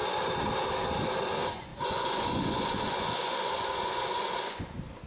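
Replica 1802 steam locomotive letting off a steady hiss of steam. The hiss breaks off briefly about one and a half seconds in, comes back louder, and dies down about four and a half seconds in.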